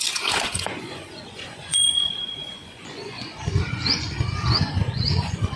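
Birds chirping in short rising notes over the second half. About one and a half seconds in comes a single sharp click that rings on briefly at one high pitch, and there are a couple of rustling, handling noises at the start.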